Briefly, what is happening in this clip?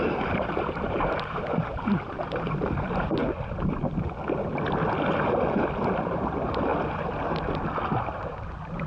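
Water rushing and splashing with wind buffeting the microphone as a kite hydrofoil board moves across the water.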